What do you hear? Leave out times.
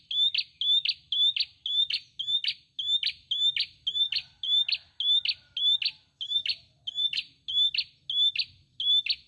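A tailorbird (prenjak) calling with sharp, high, short notes.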